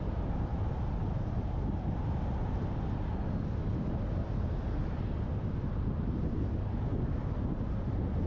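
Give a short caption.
Steady wind rushing over the microphone of a scooter rider's POV camera, with the scooter's engine and tyre noise running underneath.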